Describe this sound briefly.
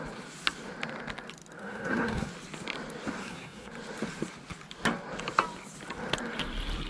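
Close handling noise from hands working fishing tackle: rustling broken by scattered small clicks and sharp taps.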